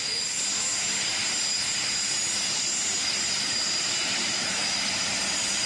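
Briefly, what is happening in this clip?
Dassault/Dornier Alpha Jets taxiing, their twin Larzac turbofans giving a steady high whine over a rushing noise.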